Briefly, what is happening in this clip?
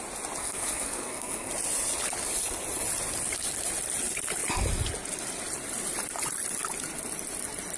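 Stream water running and trickling.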